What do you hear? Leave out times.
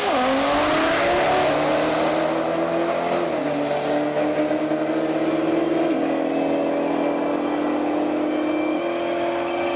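A Nissan GT-R and another car launch side by side and accelerate hard down a drag strip.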